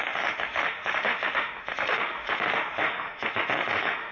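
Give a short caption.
A string of firecrackers going off in a rapid, irregular crackle of sharp bangs.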